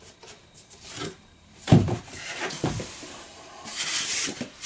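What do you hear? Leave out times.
Cardboard box and white foam packaging being handled and pulled apart.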